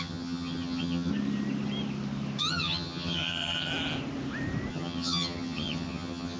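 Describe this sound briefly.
Open-country ambience.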